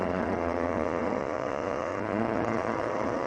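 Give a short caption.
Engines of two small motorcycles on the move, a Suzuki DS80 two-stroke dirt bike and a Honda ZB minibike. The engine pitch climbs and drops several times as they accelerate and ease off.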